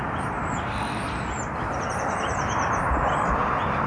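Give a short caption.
Birds calling, short high chirps scattered throughout.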